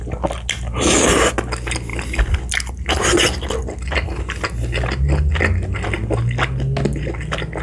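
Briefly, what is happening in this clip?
Close-miked eating sounds: chewing of soft, chewy rice cakes and crunching bites into crispy fried chicken coating.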